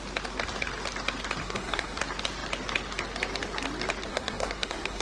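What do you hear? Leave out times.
Outdoor audience applauding.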